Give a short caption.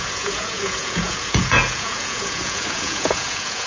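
Spice masala with freshly added ginger sizzling in hot oil in a pan while it is stirred, with scattered scrapes and knocks of the spatula against the pan.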